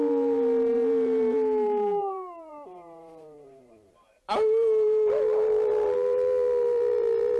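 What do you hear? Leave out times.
A man and a dog howling together.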